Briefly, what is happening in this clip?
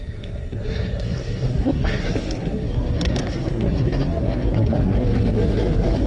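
Wind buffeting an onboard camera's microphone over the rumble of a Mondraker Panzer fat bike's wide tyres rolling on a gravel dirt track.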